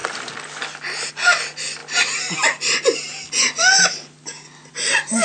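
A woman gasping, whimpering and laughing in short breathy bursts just after her face has been dunked in a basin of ice-cold water.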